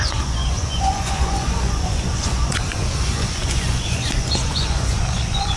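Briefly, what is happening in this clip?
Outdoor ambience.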